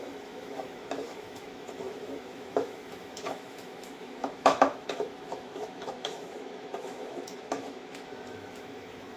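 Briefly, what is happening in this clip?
Wooden spatula stirring and scraping thick masala with chopped coriander in a nonstick kadai, with many short knocks and clicks against the pan.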